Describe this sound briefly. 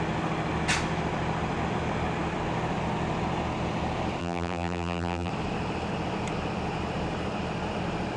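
Several racing trucks' diesel engines idling together, a steady low drone with a constant low tone.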